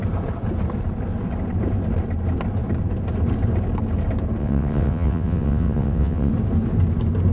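Car driving with a loud, steady low rumble and many light rattling ticks from loose plastic under the car, which is making the car sound bad.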